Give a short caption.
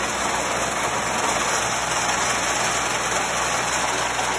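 Mobile vibrating screen sifting railway ballast, with stones rattling across the perforated screen deck and a mini excavator's diesel engine running steadily.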